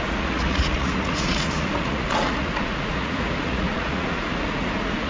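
Steady mechanical room hum from a running air-conditioning unit, with a few faint light clicks and knocks in the first half.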